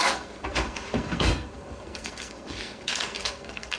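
Handling noises: a clear plastic bag of dried marshmallow root crinkling as it is lifted and opened, with a few knocks, the loudest about one and a half seconds in and a quick cluster near the end.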